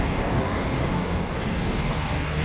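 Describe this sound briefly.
Road traffic.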